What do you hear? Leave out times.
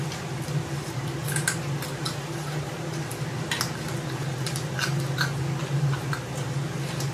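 Close-up eating sounds of chicken wings being bitten and chewed: wet chewing and smacking with scattered short, sharp clicks, over a steady low hum.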